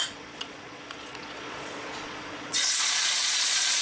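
A few light clicks and some scraping, then, about two-thirds of the way in, minced garlic dropped into hot olive oil in a nonstick skillet starts sizzling with a sudden loud hiss that keeps going.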